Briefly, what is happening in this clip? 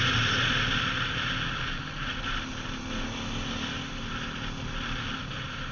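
KTM supermoto's single-cylinder four-stroke engine under way on a mountain road, heard from the bike itself.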